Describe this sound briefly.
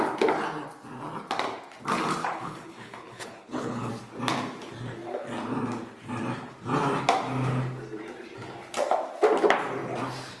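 Red merle Border Collie puppy barking and growling again and again as it plays, with its plastic bowl knocking and scraping on the tile floor.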